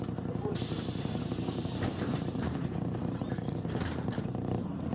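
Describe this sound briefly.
MAZ 103 city bus idling, heard from inside the cabin, with a steady engine drone.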